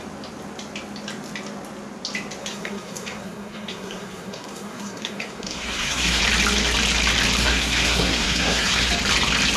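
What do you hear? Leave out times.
Soda-water-batter fritters deep-frying in hot oil at about 170 °C in an iron wok.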